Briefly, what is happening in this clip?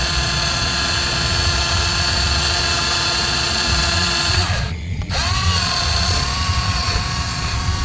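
Small electric motor of a DIY remote-control toy tractor whining steadily as it drives and pushes dirt with a front blade.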